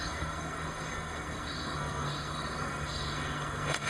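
A golf club striking a ball once near the end: a single sharp crack. Faint bird calls sound in the background.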